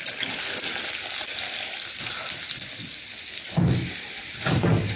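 A batter-coated Oreo cookie sizzling in hot frying oil in a stainless steel pot, a steady hiss with scattered small crackling pops that starts as the cookie goes in. Two dull knocks come near the end.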